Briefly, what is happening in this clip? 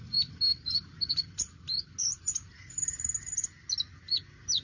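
Caged male van Hasselt's sunbird (kolibri konin) singing busily: rapid high chirps and twittering trills with short gaps, mixed with sharp clicks, over a steady low hum.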